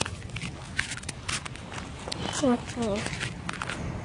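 Light footsteps and handling noise from a hand-held phone being carried and swung about, a string of small clicks and scuffs. A faint voice murmurs briefly just before three seconds in.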